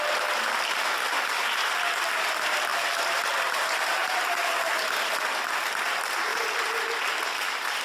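Audience applauding, with a few voices calling out over the clapping early on; the applause slowly dies down toward the end.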